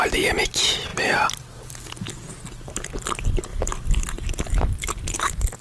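Close-miked chewing of a soft layered biscuit cake: wet mouth sounds with many small clicks, thickest in the second half.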